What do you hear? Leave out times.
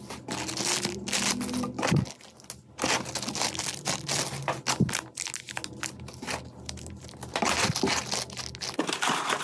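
Unboxing handling sounds: packaging rustling and crinkling as plastic wrap and a cardboard box are handled, in irregular bursts with occasional sharp knocks.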